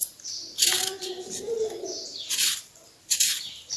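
Hand vegetable peeler scraping the skin off a raw potato in short strokes, about one a second.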